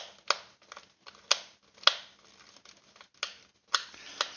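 Ground-down screwdriver turning a triangle-head screw out of a plastic hair dryer handle: irregular sharp clicks of metal on plastic, a few seconds apart or closer, with light scraping between them.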